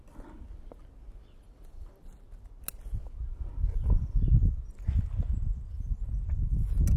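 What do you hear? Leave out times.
Bonsai scissors snipping shoots from the canopy of a small Japanese maple: a few single sharp clicks of the blades.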